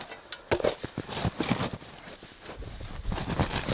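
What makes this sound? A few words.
spade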